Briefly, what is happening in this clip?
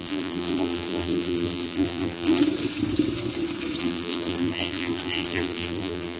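Potato wedges sizzling and crackling in hot refined vegetable oil in an aluminium kadai.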